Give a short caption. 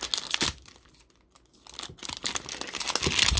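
Wrapper of a 2002 Donruss baseball card pack being torn open and crinkled by hand.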